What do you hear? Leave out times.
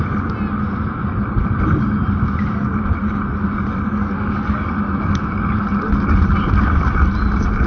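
Steady rumble and hiss of a bicycle ride on a bumpy dirt road: tyre noise and wind on the microphone.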